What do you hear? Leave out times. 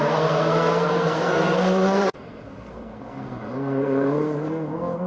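Rally car engine revving hard under acceleration.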